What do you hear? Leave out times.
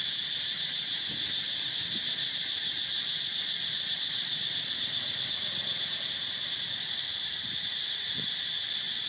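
Steady drone of an insect chorus, a continuous high-pitched buzz that holds the same level throughout, with a few faint soft knocks now and then.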